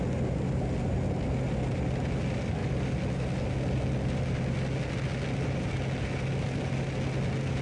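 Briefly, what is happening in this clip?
Heavy rain pounding on a moving vehicle's windshield and roof, heard from inside the cab, with tyre and road noise.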